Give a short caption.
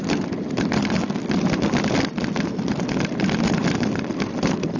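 Steady rushing wind and tyre noise from a moving bicycle on a city street.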